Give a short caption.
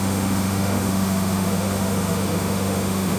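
Brand-new Benchmark 200 cc self-priming lawn mower engine, electric-started with no choke, running loud and steady at one speed.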